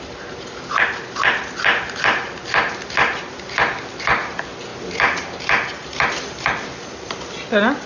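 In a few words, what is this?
knife chopping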